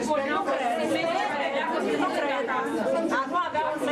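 A crowd of people talking over one another, many voices at once with none standing out.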